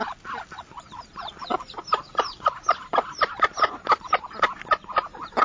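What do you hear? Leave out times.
Muscovy ducks and chickens feeding on grass.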